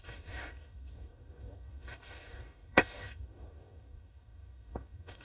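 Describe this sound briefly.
Kitchen knife slicing through raw marinated pork loin on a bamboo cutting board: soft, scattered cutting sounds and light knocks.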